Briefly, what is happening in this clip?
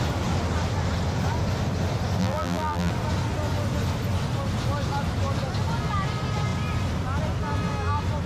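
Fairground crowd chatter, many overlapping voices over a steady low rumble.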